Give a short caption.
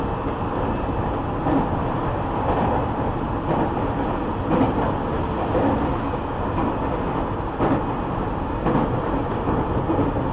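JR East E501 series electric train running at speed, heard inside a motor car at the car end.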